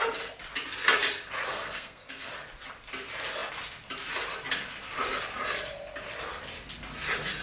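Metal ladle scraping and stirring semolina in a metal kadhai: irregular scrapes and clinks of metal on metal, the loudest about a second in.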